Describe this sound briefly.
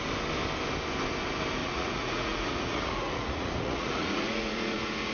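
Twin-turbo BMW engine, picked up by a microphone in the engine bay while the car is driven.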